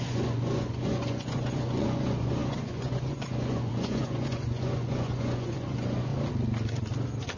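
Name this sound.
ATV engine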